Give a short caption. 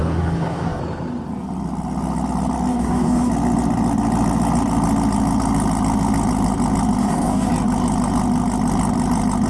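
A V8 car engine idling steadily.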